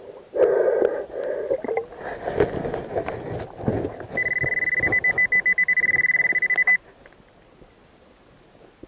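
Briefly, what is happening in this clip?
Underwater.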